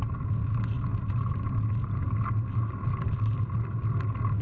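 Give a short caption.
Steady riding noise picked up by a bike-mounted GoPro as a mountain bike rolls along a paved path: a constant low rumble of wind and tyres, with scattered small rattles and clicks from the bike over the paving.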